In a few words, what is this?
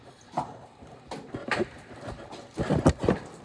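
elevator door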